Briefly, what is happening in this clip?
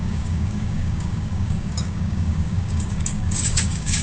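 Metal spring-release scoop clicking and scraping against a glass mixing bowl and foil cupcake liners as muffin batter is scooped and released, in short bursts a few times, over a steady low hum.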